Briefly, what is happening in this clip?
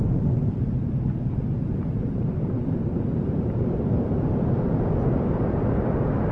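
Heavy sea surf breaking on a pebble beach: a loud rush that swells and fades as each wave comes in.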